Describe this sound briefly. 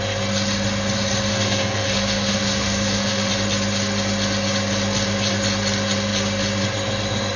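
Electric motor of a bench-top oil friction-test machine switched on and running steadily with a hum, spinning its test shaft.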